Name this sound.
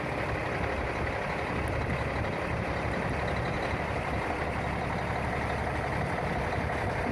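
truck engine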